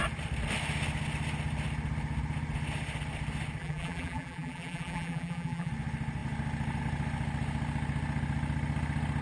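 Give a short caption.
A motorcycle engine running steadily at road speed, heard from on the bike, with wind rushing past.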